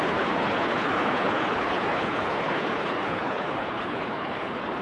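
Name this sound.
sea waves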